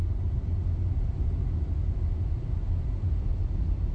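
Steady low road and tyre rumble inside a Tesla's cabin while the car cruises under Autopilot, with no engine note.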